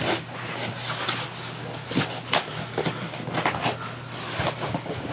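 Cardboard shipping box being handled and its flaps worked open: irregular scraping and rustling of cardboard with a few sharp knocks.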